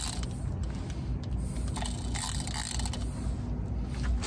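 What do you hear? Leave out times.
Fishing reel's drag clicking fast and steadily as a hooked fish pulls line against it while the handle is cranked.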